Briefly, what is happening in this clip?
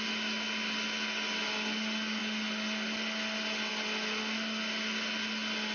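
Makera Z1 desktop CNC mill's spindle turning at about 13,000 rpm while a 6 mm single-flute end mill cuts a pocket in aluminium.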